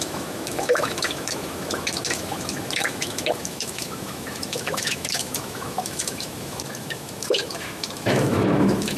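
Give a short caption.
Meltwater dripping in irregular drops, some sharp and loud.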